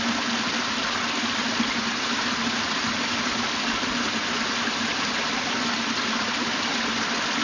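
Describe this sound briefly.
Mountain valley stream flowing over rocks: a steady, even rush of water that does not let up.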